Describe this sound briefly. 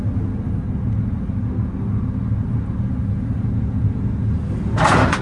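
Steady low rumble of a car-hauler truck's engine idling, while a Toyota Corolla drives up to the trailer's loading ramps.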